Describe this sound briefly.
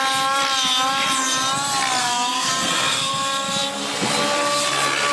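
Radio-controlled Align T-Rex model helicopter flying, its rotor and motor whine wavering up and down in pitch with the throttle and manoeuvres.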